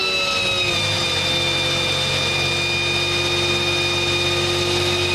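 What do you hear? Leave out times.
BMW R80 air-cooled flat-twin boxer engine running under load on a chassis dynamometer.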